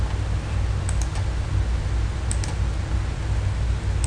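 Two pairs of faint computer mouse clicks, about a second in and about two and a half seconds in, over a steady low hum.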